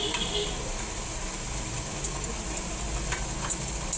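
Metal kitchen tongs clicking and tapping against a stainless steel steamer tray and wooden skewers as chicken tikka skewers are turned, a few sharp light clicks scattered over the second half, over a steady low hum.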